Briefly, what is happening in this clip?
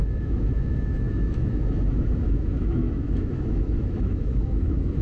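Airliner cabin noise heard from a window seat on approach.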